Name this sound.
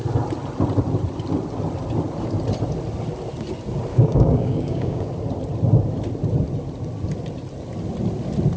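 thunder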